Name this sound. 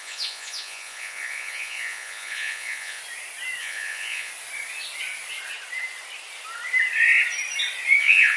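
birds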